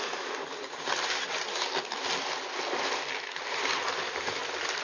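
Crumpled packing paper rustling and crinkling as it is pulled out of a cardboard box, a steady crackle.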